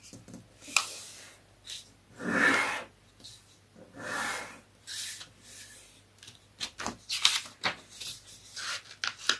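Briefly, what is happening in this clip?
A sheet of paper being folded and creased by hand: faint, scattered rustles and short crisp crackles with quiet gaps between them, as the corners are folded in and the creases pressed flat.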